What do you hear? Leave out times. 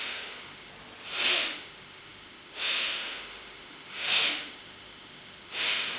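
A woman's powerful, rhythmic breathing during leg lifts.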